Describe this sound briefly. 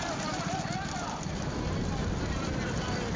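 Men's voices shouting and calling in bursts over a continuous low rumble of wind and road noise as racing bullock carts run along the road.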